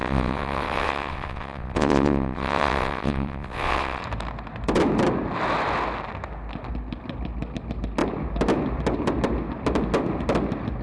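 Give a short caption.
Aerial firework shells bursting one after another in a professional display.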